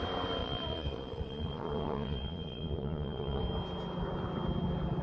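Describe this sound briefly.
A 450-size electric RC helicopter in flight: a steady high whine from the brushless motor over the hum of the spinning rotors, with a low rumble underneath.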